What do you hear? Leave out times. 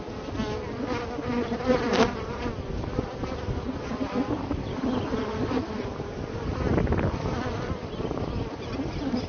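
Honey bees buzzing at a hive entrance: a steady hum of many bees, with individual bees swelling and fading as they fly close past. A few brief taps stand out in the hum.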